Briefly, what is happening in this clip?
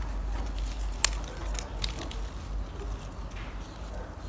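Handling noise from a potted mango sapling: soft rustling of its black plastic nursery bag and leaves.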